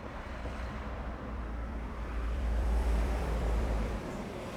Strada Nicolae Milescu Spătaru, Chișinău, Moldova - The unfinished bridge at Ciocana
The recording was done on the top of a unfinished bridge at the end of the city Chisinau. On that bridge often young folks come and hung around. In the recording are sounds of all sorts of cars, people talking here and there and some crickets a little later on. The recording was done with Zoom H6 (SSH-6).